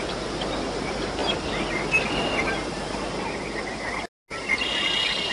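Forest ambience: a steady hiss with scattered short bird chirps and insect calls. The sound cuts out completely for a moment about four seconds in, then returns with a brief cluster of high chirps.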